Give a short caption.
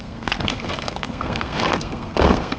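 Rustling and scraping of a pack being rummaged through, with many scattered sharp cracks and snaps.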